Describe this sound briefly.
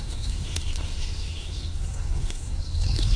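Outdoor ambience at a nest: scattered short, high bird chirps over a steady low hum, with a few faint clicks.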